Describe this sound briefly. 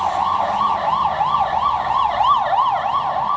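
Ambulance siren sounding a fast yelp.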